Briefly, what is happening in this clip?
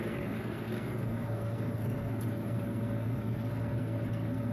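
Tractor engine running steadily, heard from inside the cab as the tractor drives across a field: an even, low drone with no change in pitch.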